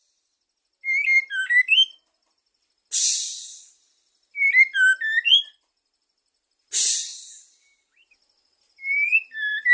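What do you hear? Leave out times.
Female white-rumped shama calling.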